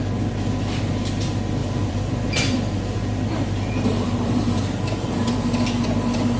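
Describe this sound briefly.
Cornley K-Lite 3 electrolyte analyzer working through a QC sample test.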